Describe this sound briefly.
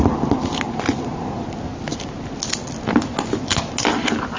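Hands unwrapping a coiled Lightning cable from its plastic packaging: irregular small crinkles, clicks and rustles of plastic.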